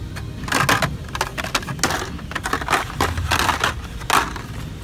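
Hot Wheels blister-card packages being flipped through on a metal display peg: a run of clicks and plastic-and-card clatter, the sharpest one near the end.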